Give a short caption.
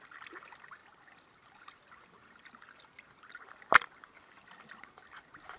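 Seawater sloshing and gurgling against a camera held at the surface as it dips under and comes back up, with a muffled underwater crackle.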